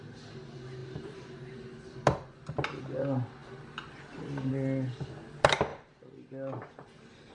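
Two sharp plastic snaps, about three and a half seconds apart, as a small screwdriver pries the mirror glass's retaining clips off the adjustment servo of a Toyota Highlander side-view mirror.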